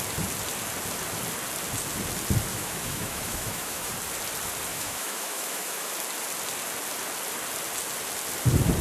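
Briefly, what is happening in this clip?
Thunderstorm.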